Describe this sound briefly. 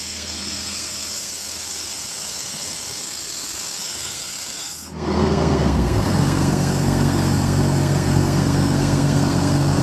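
Kaeser portable air compressor's Kubota diesel engine running.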